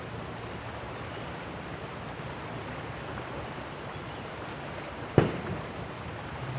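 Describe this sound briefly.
River water flowing with a steady rushing sound.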